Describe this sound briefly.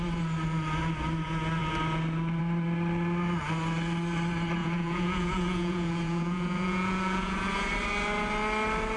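Racing go-kart engine heard up close, running at high revs, its pitch climbing slowly as it accelerates down the straights.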